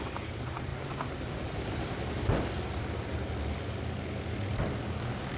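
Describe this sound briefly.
Heavy live-fire gunfire on a range.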